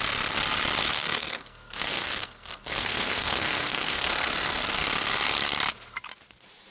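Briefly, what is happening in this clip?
Turning tool cutting into a large, irregular green-wood log spinning on a wood lathe during rough turning: a loud, rough cutting noise broken by short pauses as the tool comes off the wood.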